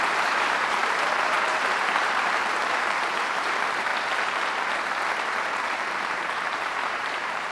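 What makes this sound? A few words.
applause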